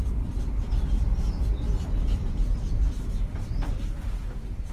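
Marker pen squeaking and scratching on a whiteboard as a line of words is written, in short strokes over a steady low hum.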